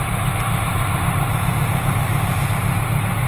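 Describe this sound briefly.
Steady low hum of a ship's machinery heard underwater beside the hull, with a constant hiss above it.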